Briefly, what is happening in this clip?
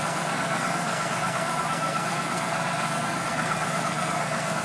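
New Holland 8060 combine harvester's diesel engine running steadily as the machine crawls up onto a low-loader trailer on its tracks.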